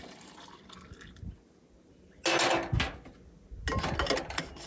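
The tail of water pouring from a metal camp pot into an insulated mug, then a sudden loud metallic clank of cookware with a short ring about two and a half seconds in, followed by small clicks and scrapes as the mug's lid is screwed on.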